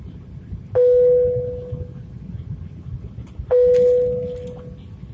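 Two single cabin chimes in an Airbus A350 airliner, about three seconds apart, each a clear tone that rings out and fades over about a second, over a steady low cabin rumble.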